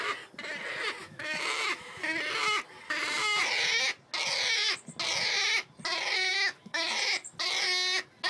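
Wood stork chicks squawking, a run of repeated calls about every half second that get louder from about three and a half seconds in: the chicks begging for food during hand-feeding.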